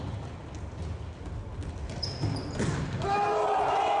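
Futsal ball being kicked and sneakers squeaking briefly on a sports-hall floor, echoing in the hall. Near the end a sharp kick is followed by a sudden burst of loud shouting as a shot goes in on goal.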